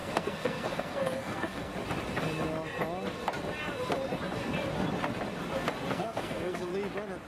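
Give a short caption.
Norfolk and Western steam locomotive and its passenger coaches rolling slowly past close by, a steady mass of engine and wheel noise.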